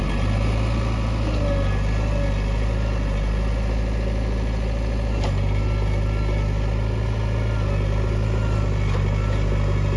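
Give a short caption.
Diesel engine of a JCB backhoe loader running steadily.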